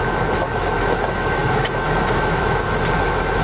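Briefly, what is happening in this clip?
A vehicle engine idling steadily, a low rumble under a thin, steady high-pitched whine.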